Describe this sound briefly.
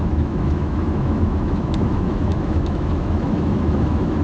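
Steady low rumble of a car driving on a paved road: engine and tyre noise heard from inside the moving car, with a faint steady whine above it.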